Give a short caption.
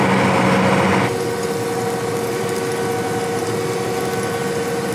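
John Deere T660 combine harvester's engine running steadily.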